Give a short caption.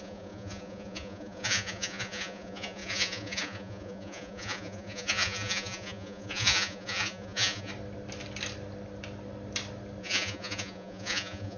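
Kitchen tongs clicking and scraping on a foil-lined oven tray as raw marinated chicken thighs are pulled apart and spread out, the foil crinkling. The sounds come in irregular clusters of clicks and rustles over a steady low hum.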